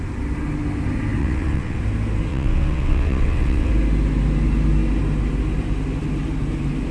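Heavy truck's diesel engine rumbling as it moves slowly past at close range, growing louder to the middle and easing off towards the end.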